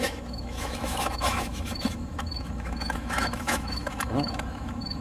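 Cardboard box rustling and clicking as its flap is opened and a grappling hook is pulled out, with an insect chirping in the background about twice a second.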